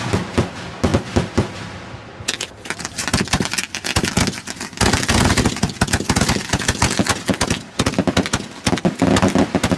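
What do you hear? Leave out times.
Fireworks finale: a rapid volley of mortar launches and aerial shell bursts, dozens of sharp bangs.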